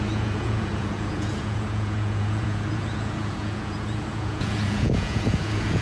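Steady low motor hum, with one short thump about five seconds in.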